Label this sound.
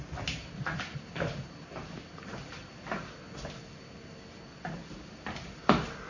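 footsteps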